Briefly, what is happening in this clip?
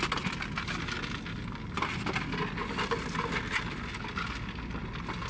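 Two people sipping fountain drinks through straws from large paper cups.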